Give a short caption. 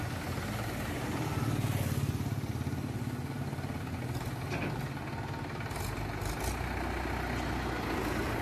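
Mahindra 475 DI tractor's diesel engine running steadily as the tractor drives up onto a steel recovery-truck flatbed, with a few sharp knocks from the deck.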